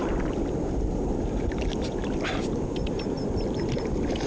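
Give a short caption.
Shallow saltwater sloshing and lapping close to the microphone, with scattered small splashes and crackles, over a steady low rumble.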